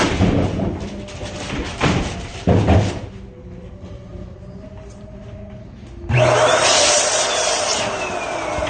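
Wooden panels of an operable partition wall being pushed along their overhead track. Several knocks and rumbles come first; then, about six and a half seconds in, a louder continuous rolling rumble starts suddenly, with a slowly falling squeal from the track.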